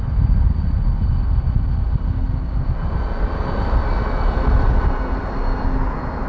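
A car driving at speed: steady, loud road and wind rumble.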